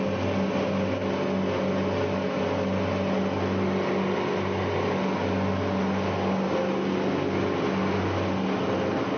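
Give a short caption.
York reciprocating chiller running: compressor and fans making a steady, loud machine hum with a strong low drone.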